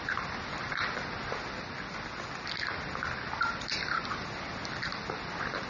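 A person biting into and chewing a soft peanut butter brownie, with scattered small mouth clicks and smacks.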